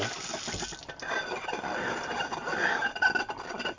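Water from a kitchen tap runs onto a ceramic bowl and stops abruptly about a second in. Fingers then rub the rinsed bowl, giving repeated squeaks, the sign that the grease has been stripped and the bowl is squeaky clean.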